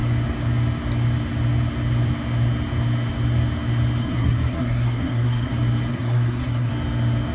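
Small electric nail-wrap heater running: a steady fan hum with a low throb about twice a second.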